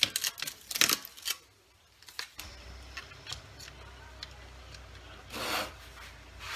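Card template rustling and clicking as it is peeled off a steel letterbox. Then a cordless drill runs steadily, drilling an 8mm hole through the letterbox's thin sheet steel, briefly louder about five and a half seconds in.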